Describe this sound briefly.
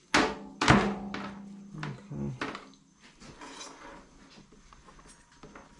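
Handling knocks from a power cord and a vacuum pump on a wooden table.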